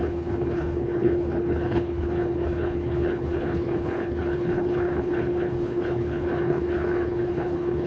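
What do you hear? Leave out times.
Interior of a natural-gas New Flyer C40LF transit bus with the drivetrain running.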